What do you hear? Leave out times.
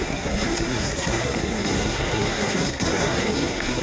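Inline skate wheels rolling over asphalt, a steady rolling noise with wind buffeting the microphone and a few light clicks.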